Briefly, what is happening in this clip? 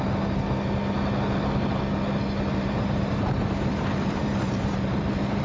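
Honda Ruckus 49cc four-stroke scooter engine running steadily under way.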